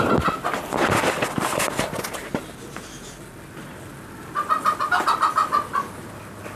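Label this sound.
sparrowhawk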